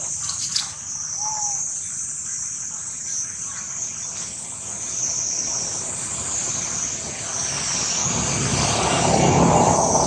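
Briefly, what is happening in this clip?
Steady high-pitched insect chorus droning throughout.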